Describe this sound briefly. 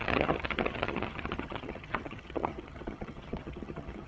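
Horses' hooves beating on a dirt trail at a run.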